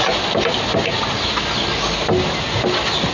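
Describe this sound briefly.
Machete blade scraping the green outer skin off a bamboo culm in quick, repeated strokes, a continuous scraping of steel on hard bamboo that goes on without a break.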